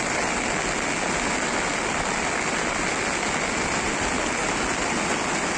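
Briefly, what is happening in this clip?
Steady rushing of a swollen, flooding river, its water noise mixed with falling rain.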